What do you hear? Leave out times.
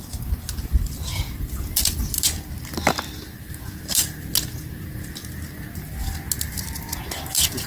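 Dry twigs and branches being snapped by hand for kindling.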